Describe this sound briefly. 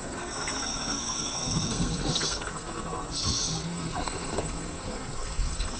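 Underwater sound of a scuba diver breathing through a regulator.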